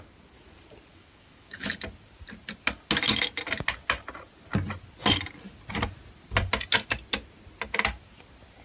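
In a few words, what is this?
Lego pieces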